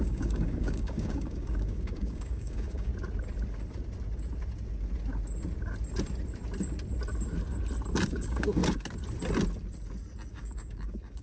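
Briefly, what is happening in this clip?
A vehicle driving over rough ground.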